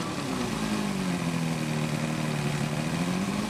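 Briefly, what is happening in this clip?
1983 Johnson 90 hp V4 two-stroke outboard running just after starting.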